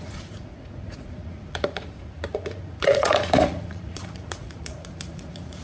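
Flour being sifted in a handheld mesh sieve shaken over an aluminium foil pan: a run of quick, light taps and rattles, with a louder cluster of knocks about two and a half seconds in.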